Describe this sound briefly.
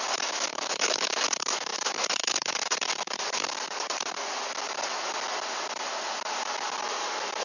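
Road and tyre noise inside a moving vehicle driving across a steel bridge: a steady rush with many small crackles and clicks over it.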